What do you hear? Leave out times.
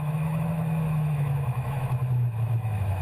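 2005 Suzuki GSX-R1000's inline-four engine heard from the rider's seat.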